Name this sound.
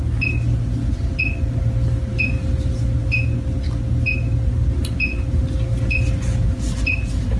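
EKG machine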